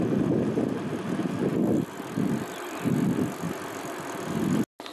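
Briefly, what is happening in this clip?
Wind rumbling on the microphone during a bicycle ride, rising and falling in gusts.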